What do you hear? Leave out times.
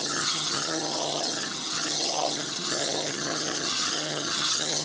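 2000 W handheld fiber laser cleaner firing at a sheet of plywood, giving a loud, steady hiss.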